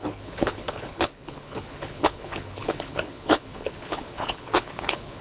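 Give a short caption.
Close-miked eating of gimbap and janchi guksu noodles in broth: steady wet chewing and mouth clicks.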